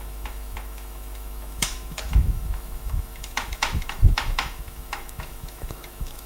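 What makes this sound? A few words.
clicks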